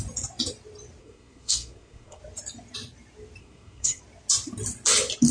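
Close-up eating sounds: scattered wet mouth clicks and lip smacks with soft chewing thumps, as corn on the cob and rice are eaten by hand. A louder cluster of smacks comes about four to five seconds in.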